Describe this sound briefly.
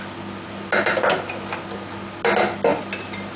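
Clinks and knocks of a wire whisk and a spatula against a glass bowl and a stainless steel saucepan, in four short clattering bursts, as a bowl is scraped out over the pan. A faint steady hum lies underneath.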